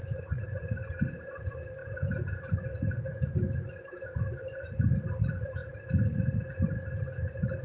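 Stovetop deep-frying: an uneven low rumble with soft thuds, a steady hum, and faint crackling of hot oil.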